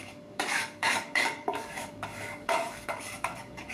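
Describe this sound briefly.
A spoon scraping thick pudding cream out of a stainless steel saucepan.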